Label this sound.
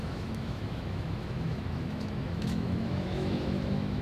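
traffic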